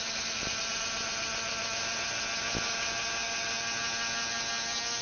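Ryobi P261 18V impact driver hammering continuously as it drives a long screw into a log: a steady mechanical rattle that stops abruptly near the end.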